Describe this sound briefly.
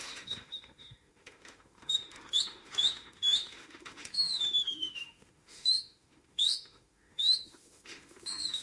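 Grey francolin calling.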